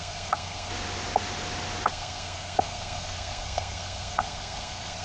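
Computer mouse clicking: about seven short, sharp clicks at uneven intervals, over a faint steady electrical hum.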